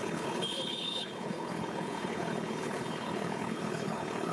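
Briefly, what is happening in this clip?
Steady roaring street traffic noise.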